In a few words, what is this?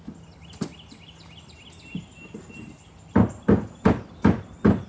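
hammer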